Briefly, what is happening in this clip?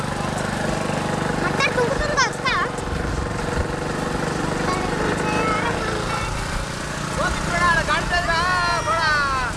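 Small commuter motorcycle engine running at a steady speed while being ridden along a dirt road, with voices calling out over it at times.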